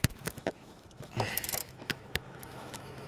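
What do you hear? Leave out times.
Hand tools working on the strut tower brace in a car's engine bay.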